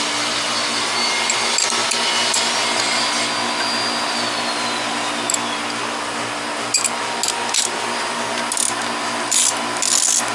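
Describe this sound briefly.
Hand tools working on the bolts of a VR6 engine's accessory bracket: a few scattered clicks and taps.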